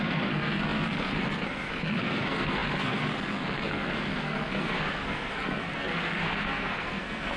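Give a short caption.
Wind rushing over a sailing ship's sails and rigging, rising and falling, with irregular crackles of loose canvas.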